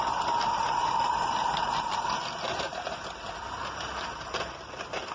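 Merlin Mayflower live-steam garden locomotive hissing steam as it runs past, fading as it moves away about halfway through, with a few light clicks near the end.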